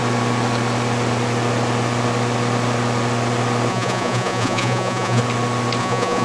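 Steady electrical hum, even and unchanging, with a few faint ticks about two-thirds of the way through.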